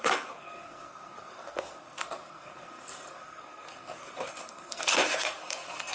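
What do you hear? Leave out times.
Cardboard mailer box being handled and opened.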